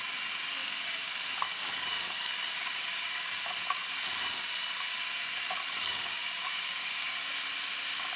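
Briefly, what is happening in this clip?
Electric food processor running steadily with its shredding disc, grating mushrooms into shreds: a constant motor whine, with a few short sharp knocks as the mushrooms are pressed down the feed tube with the pusher.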